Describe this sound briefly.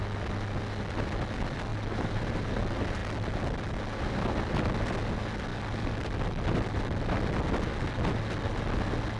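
BMW K1200R Sport's inline-four engine running steadily at about 3,000 rpm on the move, with heavy wind noise buffeting the bike-mounted microphone.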